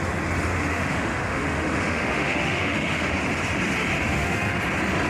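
Freight train's cars rolling past close by: the steady rumble and rush of steel wheels on the rails as boxcars and tank cars go by.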